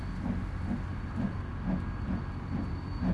TRNSteam Polson 2 Steam Train Leaving Station TK SASSMKH8020
The Polson #2 steam engine built in 1912 pulls out of the station pulling some passenger cars behind it. The whistle is quite loud and it blows a few times as it crosses a couple of roads as it moves into the distance. Crossing bells and urban traffic can be heard as well as people watching the train.
Microphones: Sennheiser MKH 8020 in SASS
Recorder: Zaxcom Maxx